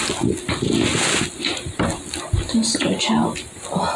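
A woman's brief effort sounds and breaths amid rustling and several light knocks as she moves into a hands-and-knees position on the floor.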